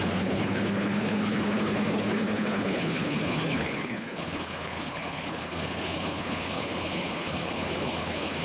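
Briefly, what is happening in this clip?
Diesel engines of heavy earthmoving machines running in a string of separate shots, their pitch stepping up and down as the machines work. It opens more quietly, as a tipping dump truck's load of gravel slides out.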